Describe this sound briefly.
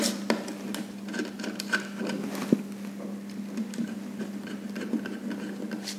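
Light clicks and scrapes of a small screwdriver and wire being worked into the screw terminals of an intercom power supply, with a few sharper ticks over a steady low hum.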